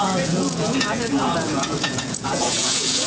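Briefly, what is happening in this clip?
Makchang (intestines) and onions sizzling on a round tabletop grill.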